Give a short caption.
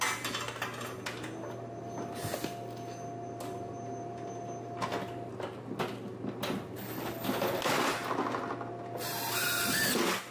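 Cordless drill driving screws through a baseboard heater's metal housing into the wall, in several short runs.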